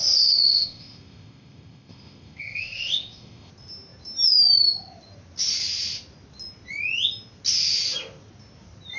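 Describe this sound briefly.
Oriental magpie-robin calling.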